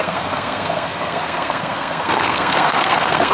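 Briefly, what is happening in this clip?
Shallow rocky forest stream running, a steady rush of water.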